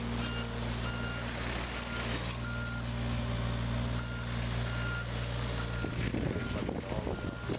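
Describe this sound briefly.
Diesel engine of a John Deere 35G compact excavator running steadily.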